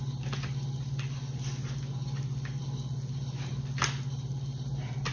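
A steady low hum runs throughout, with a few light clicks and taps as food is handled and set down on plates, the sharpest about four seconds in.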